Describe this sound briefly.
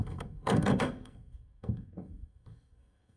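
Scattered metal clunks and knocks as truck mirror-mount hardware is handled and fitted by hand.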